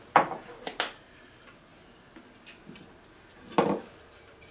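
Large kitchen knife cutting celery on a wooden cutting board: a few sharp knocks of the blade on the board, three in the first second and another near the end.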